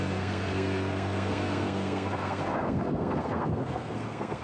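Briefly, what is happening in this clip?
Motorcycle engine running while riding along a street, with wind rushing over the microphone.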